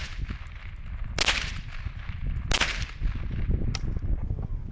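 Three sharp shots from a .22 semi-automatic rifle, about one and a half seconds apart, followed by a fainter click about four seconds in.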